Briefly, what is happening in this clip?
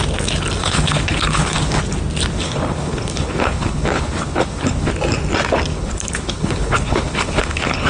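Close-miked crunching and chewing of crispy battered spicy fried chicken.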